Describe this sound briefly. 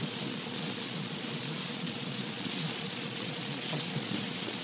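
Water spraying hard from rows of jets onto taro roots in a washing trough, a steady rain-like rush, with a steady machine hum underneath. One sharp knock late on.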